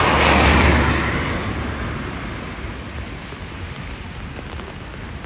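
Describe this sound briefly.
A vehicle passing on a wet road.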